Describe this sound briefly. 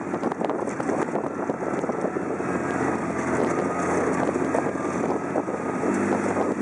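Off-road vehicle driving a rough dirt road, heard from inside its open cab: a steady engine hum under the rumble and rattle of the vehicle over the ruts, with wind on the microphone.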